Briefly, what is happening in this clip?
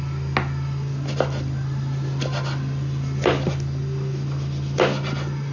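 Kitchen knife slicing through a tomato and knocking on a wooden cutting board: about five separate knocks at uneven intervals.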